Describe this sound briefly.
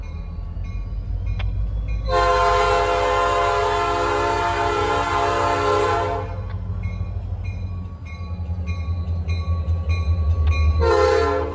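Norfolk Southern diesel locomotive approaching with a low engine rumble, sounding its multi-chime horn in the grade-crossing pattern.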